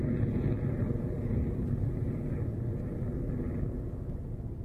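Rocket Lab Electron's first stage, its nine Rutherford engines firing during ascent, heard as a steady low rumble that slowly fades as the rocket climbs away.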